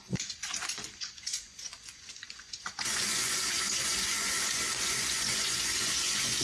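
A chrome mixer tap running into a washbasin over hands being washed: water comes on about halfway through and runs steadily, then cuts off suddenly near the end. Before it, a few light clicks and taps.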